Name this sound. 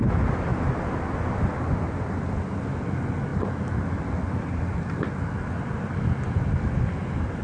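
wind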